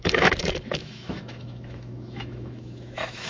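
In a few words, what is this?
camera handling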